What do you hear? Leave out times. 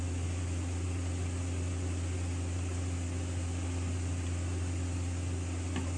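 Steady low machine hum with an even hiss over it, unchanging throughout, with a couple of faint ticks.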